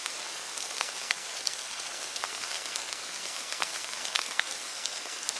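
Steady rain falling, a continuous hiss with scattered ticks of single drops.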